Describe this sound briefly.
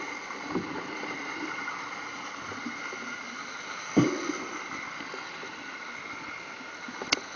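Underwater ambience picked up by a submerged camera.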